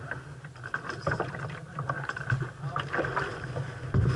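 Water slapping and splashing against a 470 sailing dinghy's hull as it sails through waves: irregular knocks and splashes over a steady rush, with the loudest splash near the end.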